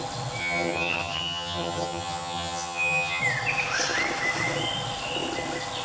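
Forest ambience: several short bird chirps and whistles come and go over a steady background hum.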